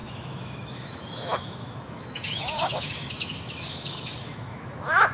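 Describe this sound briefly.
Songbirds singing, with repeated falling trilled phrases and short chirps, over a steady low background hum. A few brief knocks or rustles sound through it.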